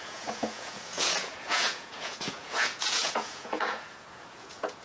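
Hands working on a bare Model T engine block while checking its valves: a string of short clicks and brief scraping rubs at uneven spacing, dying away near the end.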